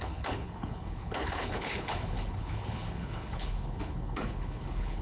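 A few scattered knocks and shuffles as a child gets up from a piano bench and stands, with the sharpest knock about four seconds in, over a low room hum.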